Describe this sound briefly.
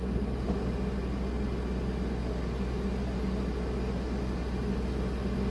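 Steady low mechanical hum, unchanging in pitch and level.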